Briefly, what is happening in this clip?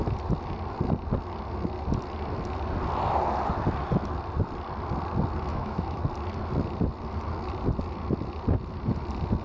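Wind noise on a bike-mounted Garmin VIRB camera's microphone and road noise from a road bike riding at about 18 mph, with frequent sharp knocks.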